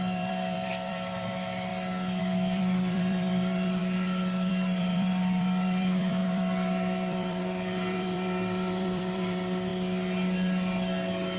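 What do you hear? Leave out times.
Steady hum of a natural gas metering and regulating station in operation: one strong low tone with fainter higher tones above it, unchanging except for slight dips in level.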